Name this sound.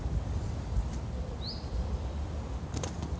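bird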